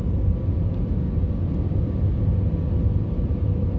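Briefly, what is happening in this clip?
Airliner cabin noise beside the wing on short final: a steady rumble of airflow and jet engines, with an engine tone that sags slightly as thrust comes back.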